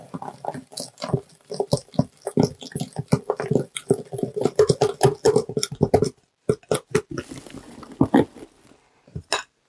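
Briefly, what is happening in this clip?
Flour mix sifted through a hand-held metal sieve over a glass bowl.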